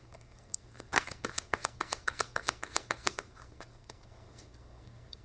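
A deck of tarot cards being shuffled by hand: a quick run of sharp card snaps, about nine a second, starting about a second in and lasting some two seconds, with a few single taps before and after.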